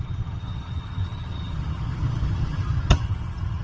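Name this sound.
heavy equipment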